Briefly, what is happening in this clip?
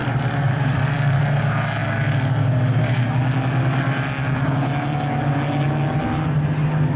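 Engines of a pack of small compact stock cars racing around a short oval track, a steady drone.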